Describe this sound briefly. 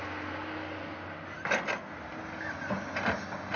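JCB JS215 tracked excavator's diesel engine running steadily while it digs and shifts snow, with repeated sharp clanks and knocks from the working machine in two busy spells.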